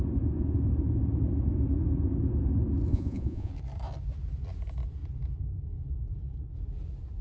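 A car driving, heard from inside the cabin: a steady low road rumble that drops off about three and a half seconds in as the car slows into a parking lot. A few faint scrapes and clicks follow.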